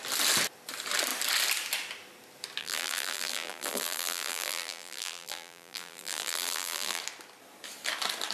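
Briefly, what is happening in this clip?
Plastic food packets, bags of dried noodles and snacks, crinkling and crackling in repeated irregular bursts with short pauses as they are lifted out of a kitchen drawer and set down on a countertop.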